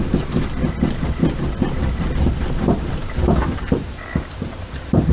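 A flat plastic board rolled back and forth over a rope of soap dough on plastic sheeting: soft, irregular rubbing and rumbling, with a few light knocks about midway and just before the end.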